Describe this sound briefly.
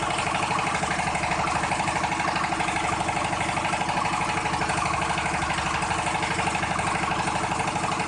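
16 hp single-cylinder diesel engine running steadily with a fast, even firing beat, driving the hydraulic pump of a plastic-bottle baling press.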